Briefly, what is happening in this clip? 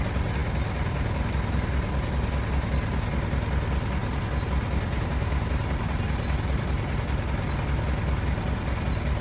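Engine of a caged safari vehicle running steadily, a low even rumble.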